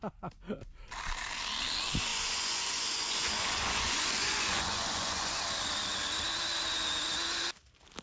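Cordless mini chainsaw cutting into a tree trunk. A few clicks come first, then the saw runs steadily with a high whine for about seven seconds and stops suddenly.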